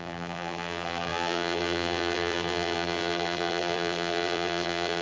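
Precision Matthews PM-1440GT lathe headstock, driven through a Hitachi WJ200 VFD by a new Marathon E470 3 hp three-phase motor, spinning up in reverse in high gear H4. A whine rises in pitch for about the first second and a half as the drive ramps up, then holds steady at about 700 RPM spindle speed, running smoothly.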